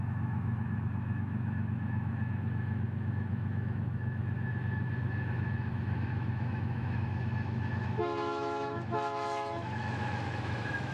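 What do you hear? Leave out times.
BNSF GE ES44C4 diesel locomotives sounding their air horn.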